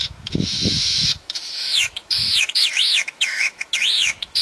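Latham's snipe calling from a perch: a harsh rasping note, then a run of about five repeated calls that dip and rise in pitch. A few low thumps come in the first second or so.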